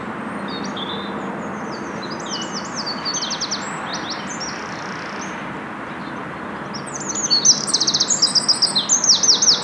Love Ln, Penryn, UK - Raven and early morning sounds in the Graveyard in Love Lane
A recording made across the valley from the main road into Falmouth from Penryn, so hence road noise in the background but recorded in a graveyard that led down to the estuary. There are the sounds of some captive geese and hens along with Wrens, Robins Rooks and rather nicely a Raven, who came and sat in a tree just to the left and above my microphones. Sony M10 with two Sennheiser ME62 Omni mics with an Olsen Wing.
21 March 2018